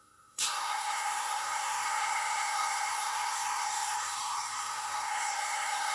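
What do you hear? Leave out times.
Wahl Cordless Senior hair clipper switched on with a click and running with a steady hum.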